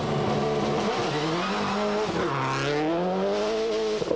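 Subaru Impreza WRC rally car's turbocharged flat-four engine pulling away from a stage start. It runs steadily for about a second, then climbs in pitch, drops sharply at an upshift about two and a half seconds in, and climbs again to another shift near the end.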